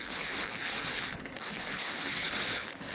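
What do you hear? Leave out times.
Trolling reel's drag and clicker ratcheting steadily as a hooked muskie runs and strips line off the reel, with a few brief breaks.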